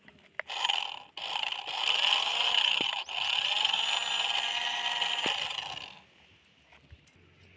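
Toy remote-control car's small electric motor and gearbox whirring as it drives over loose dirt, in three bursts. It starts under a second in, breaks off briefly twice and stops about six seconds in.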